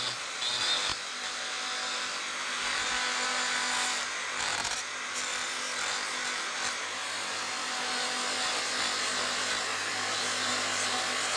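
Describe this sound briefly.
Angle grinder with a toothed hoof-trimming disc running and cutting into a cow's hoof horn.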